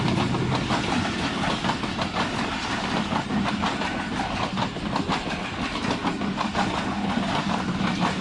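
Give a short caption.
Diesel-hauled passenger train running through a station at speed.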